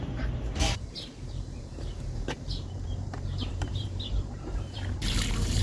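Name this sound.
running water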